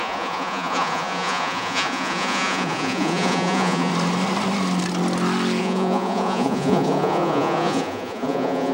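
Subaru Impreza rally car driven hard on a gravel stage: the engine grows louder as the car comes through, loudest about seven seconds in, its pitch stepping up and down with gear changes and lifts, while loose gravel crackles and sprays under the tyres.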